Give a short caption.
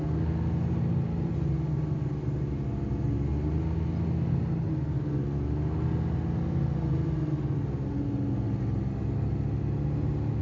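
Snowmobile engine running under way, close up from the seat. Its pitch rises and falls in slow waves as the throttle and speed change.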